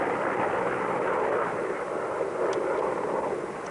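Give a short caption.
Gunfire: scattered single shots and rapid bursts of automatic fire.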